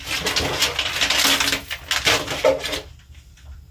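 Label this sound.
packaging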